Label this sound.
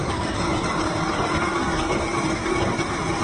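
RC car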